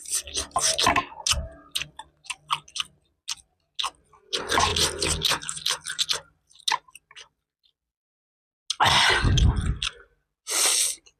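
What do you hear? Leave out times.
Close-miked mouth sounds of eating: biting into, tearing and chewing boiled chicken and shredded salad. They come in wet bursts separated by a couple of short pauses.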